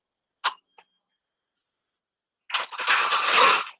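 Computer keyboard and mouse: two single clicks early, then about a second of rapid, dense clattering near the end, with dead silence between the sounds.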